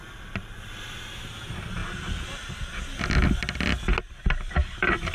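Gas cutting torch hissing steadily, with a burst of loud knocks and clanks about three to five seconds in.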